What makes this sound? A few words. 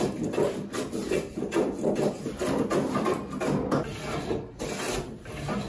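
hand plane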